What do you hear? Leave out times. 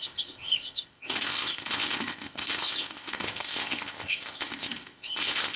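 Baby chicks and a duckling peeping in rapid, short, high chirps that fall in pitch.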